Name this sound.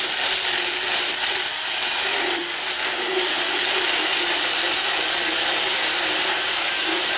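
dental float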